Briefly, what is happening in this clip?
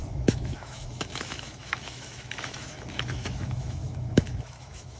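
Blocks of Pro Source gym chalk coated in iron oxide powder being squeezed and broken apart by hand: soft crumbling and crunching with many sharp cracks as pieces snap off.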